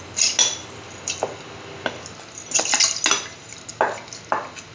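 Utensils clinking and knocking against a metal pressure cooker pot as washed rice is tipped into the mung bean and water mixture: a string of sharp, irregular knocks, a few each second.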